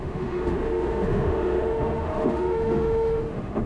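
Steam whistle blowing one long, steady blast of several notes at once for about three seconds, over a low rumble and hiss.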